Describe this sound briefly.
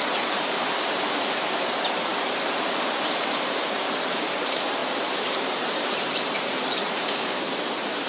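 Shallow stream running over rocks, a steady rush of water, with many small birds chirping in short high calls throughout.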